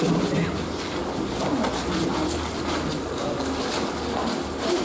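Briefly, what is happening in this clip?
Pages of Bibles rustling quietly as they are leafed through to find a verse, with a few faint low murmurs in a small room.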